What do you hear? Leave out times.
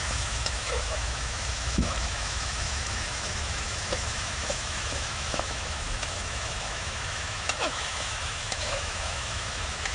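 Bear feet and vegetables sizzling in a wok.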